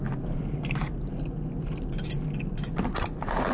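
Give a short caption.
A metal fork and knife scraping and clicking against an aluminium foil tray of spaghetti, mixed with chewing. The clicks come irregularly throughout.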